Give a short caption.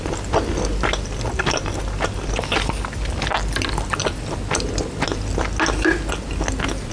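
A person chewing Samyang jjajang black bean instant noodles close to a clip-on microphone.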